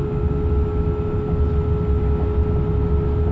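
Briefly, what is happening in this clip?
Electric light-rail train running along the track.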